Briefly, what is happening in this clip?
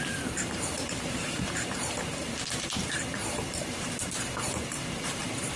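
Plastic hand-pump vacuum sealer being worked on a zip-top bag: irregular light plastic clicks and knocks from the plunger strokes.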